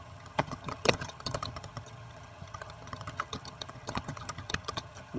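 Typing on a computer keyboard: a run of irregular key clicks over a low steady hum.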